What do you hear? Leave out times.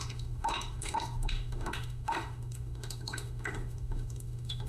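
Water dripping slowly from a tap into a cooking pot in a sink.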